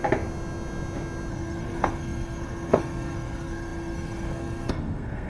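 Six-coil EM Rife machine running, giving a steady electrical hum with a thin high whine above it and a few faint clicks. The hum cuts off suddenly with a click about four and a half seconds in.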